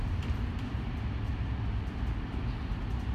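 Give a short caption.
A city bus running along the road.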